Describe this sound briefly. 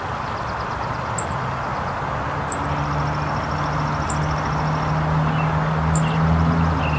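Outdoor ambience beside a pond.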